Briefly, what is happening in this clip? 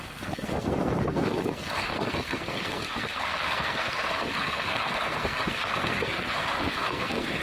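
Cyrusher Ranger electric fat-tyre bike riding along a rough dirt and grass track.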